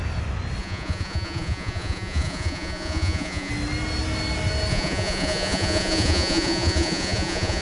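Electric motor and propeller of an E-flite Turbo Timber Evolution RC plane in flight, a faint whine that drifts slowly in pitch, dipping about three seconds in and rising again, over a steady low rumble.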